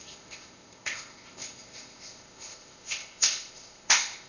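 A Jenzi Miyako BC baitcasting reel clicking and scraping as it is handled while the spool goes back into the housing and the side cover is fitted. Several short, sharp clicks, the loudest about four seconds in.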